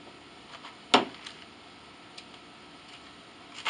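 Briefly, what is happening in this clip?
Irregular sharp clicks and knocks of a metal hood latch catch being handled and fitted onto a Jeep Wrangler's hood and body.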